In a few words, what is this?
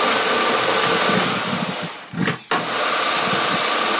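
lathe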